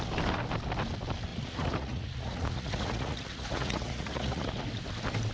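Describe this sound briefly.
Wind buffeting the microphone in a heavy low rumble over the rush and splash of water along the hull of a Hobie Cat Bravo catamaran under sail.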